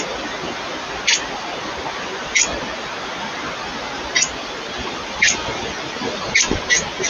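Small songbird giving short, sharp chip notes, about eight of them at irregular intervals, the last three in quick succession near the end.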